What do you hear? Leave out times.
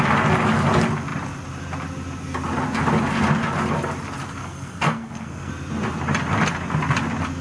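Volvo excavator's diesel engine running steadily while its bucket rakes and spreads rip-rap rock down a slope.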